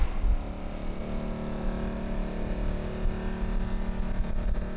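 Steady mechanical drone of a motor running at an even pitch, with a low rushing haze beneath it.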